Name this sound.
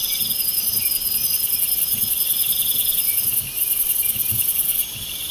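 cricket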